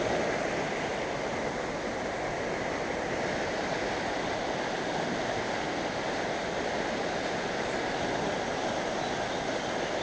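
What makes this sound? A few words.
river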